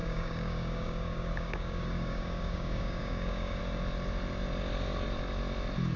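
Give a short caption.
Kawasaki ER-6n's parallel-twin engine under way, heard from the rider's seat and muffled by a waterproof camera case.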